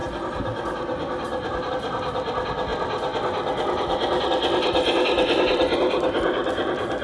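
Electric model train running on brass track, its motor and gearing whirring steadily. It grows louder as the locomotive and wagons pass, loudest a little past halfway, then eases off.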